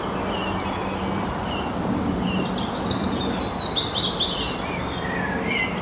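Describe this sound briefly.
Small songbirds calling.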